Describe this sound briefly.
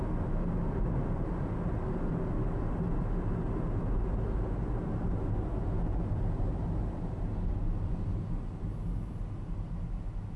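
Cabin noise of a 2020 Lexus ES 350 cruising at about 60 km/h, heard from the driver's seat.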